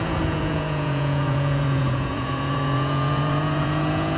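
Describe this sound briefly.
Motorcycle engine under way.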